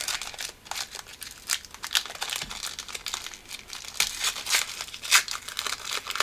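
Foil wrapper of a trading-card pack being crinkled and torn open by hand, a dense run of irregular crackles and rips. The packs are stubborn and do not want to rip.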